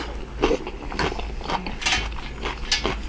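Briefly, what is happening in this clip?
Person biting into and chewing a raw cucumber: a run of crisp, irregular crunches, one after another.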